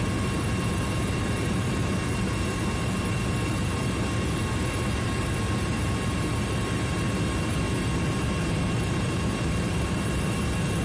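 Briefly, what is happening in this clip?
Helicopter cabin noise on the approach to an offshore rig: a fast, steady rotor beat low down under a constant high engine whine, loud throughout.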